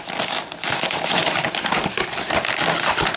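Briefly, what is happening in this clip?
A cardboard cereal box being handled and its flaps opened, with scattered crackles.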